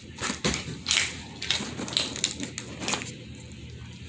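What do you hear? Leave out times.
German Shepherd crunching a hard dog treat in its jaws, a run of irregular crunches and cracks.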